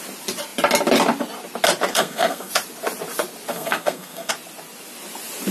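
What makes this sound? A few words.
chainsaw parts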